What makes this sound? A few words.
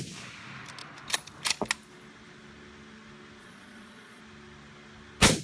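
rifle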